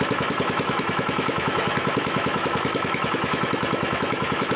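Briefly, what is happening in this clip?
Single-cylinder 420 cc petrol engine, freshly overhauled with a 0.50 oversize piston, running steadily.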